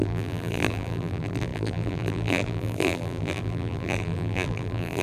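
A man chewing a piece of the Paqui One Chip tortilla chip with his mouth closed: faint, irregular crunches, a few each second.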